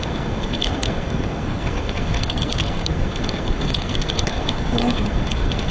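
Hands gripping and handling a wet fish pressed against the camera: faint, irregular clicking and crackling, thickest in the middle.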